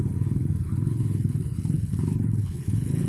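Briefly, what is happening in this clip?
Motorcycle and scooter traffic crossing close by: several small engines running and pulling away together in a continuous, loud rumble.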